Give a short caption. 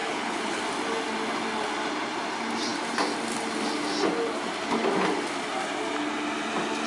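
Caterpillar hydraulic excavator's engine and hydraulics running steadily, overlaid by repeated cracking, snapping and crunching as the bucket tears through cassava stems, roots and soil.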